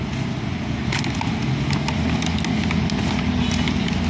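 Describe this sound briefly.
A cardboard toy box with a clear plastic window being opened and handled, giving scattered crackles and sharp clicks of plastic and cardboard, a few louder snaps among them. Under it runs the steady low rumble of road traffic.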